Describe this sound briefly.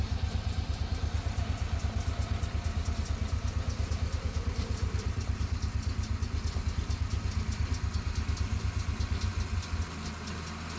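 Diesel farm tractor engine running up close with a fast, even pulse.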